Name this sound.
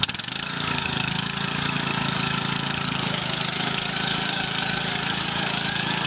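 lawn mower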